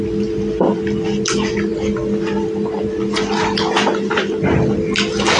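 Watermelon being bitten and chewed: scattered wet clicks, sparse at first and more frequent in the second half, the loudest near the end, over a steady low hum.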